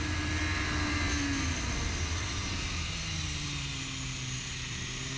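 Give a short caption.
BMW S1000RR sport bike's inline-four engine under way, heard from the rider's seat.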